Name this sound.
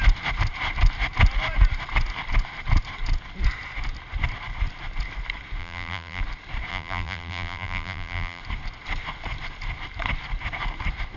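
running footsteps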